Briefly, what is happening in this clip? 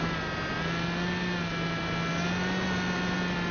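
RC model plane's motor and propeller running with a loud, steady whine, close to the microphone as if the camera rides on the plane.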